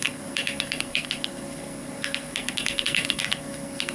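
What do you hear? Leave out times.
Typing on a Cub65 custom mechanical keyboard: quick runs of keystrokes in bursts with brief pauses between them, over a faint steady hum.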